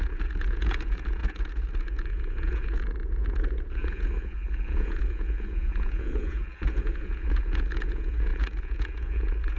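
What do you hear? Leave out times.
Mountain bike ridden down a rocky gravel trail: steady wind buffeting and rumble on the chest-mounted camera's microphone, with tyre noise and frequent clicks and rattles from the bike over stones.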